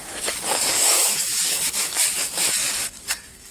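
Rustling and scraping of a gloved hand working under a steel grate among dry pine needles, feeling for a magnetic geocache, with a short click near the end.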